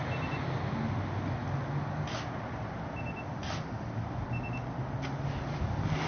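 Steady low rumble of street traffic, with a few short high beeps and sharp clicks: a camera's focus-confirm beeps and shutter releases, a beep coming just before a click twice.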